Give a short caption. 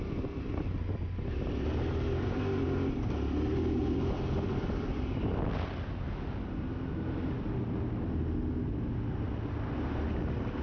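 Yamaha Ténéré 700's parallel-twin engine running under way at trail speed, with road and wind noise.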